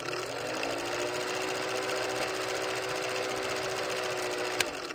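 Old film projector running as a countdown leader plays: a steady mechanical whirring clatter with a low hum, one sharp click near the end, and a sudden cut-off.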